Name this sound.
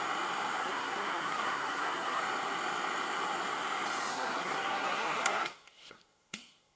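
gas torch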